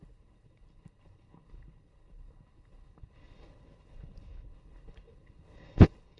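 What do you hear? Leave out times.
Cats chewing dry kibble, a run of small crunchy clicks.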